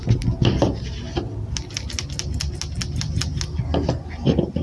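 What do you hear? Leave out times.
A PCV valve from a Hyundai Grand i10 shaken by hand, its internal check plunger rattling in quick, light, irregular clicks. The rattle is the sign that the plunger moves freely; a valve that stays silent needs replacing.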